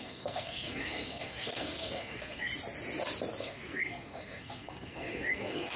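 Steady high-pitched insect chorus, with a short rising chirp repeating about every second and a half and a few faint rustles.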